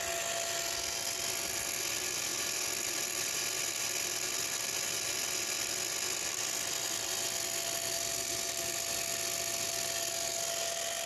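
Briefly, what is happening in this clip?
Electric steam-raising fan on the chimney of a 5-inch gauge Pansy live-steam locomotive, running steadily with a constant whine to draw the fire while steam is raised.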